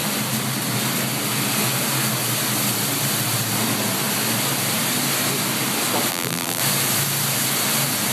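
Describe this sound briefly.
Off-road vehicle engine running steadily at an even pitch while driving, under a loud, steady hiss.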